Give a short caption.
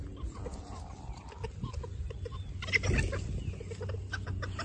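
Scattered small clicks and rustles of dry straw stirred by young angora rabbits, with bird calls in the background.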